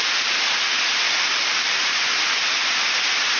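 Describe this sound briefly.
Heavy downpour of rain: a loud, steady, unbroken hiss of rainfall.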